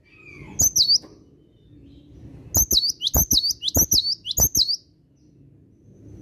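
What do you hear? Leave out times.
Cinereous tit singing.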